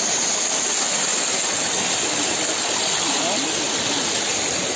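Steady rush of fast-flowing floodwater, with indistinct voices faintly heard around the middle.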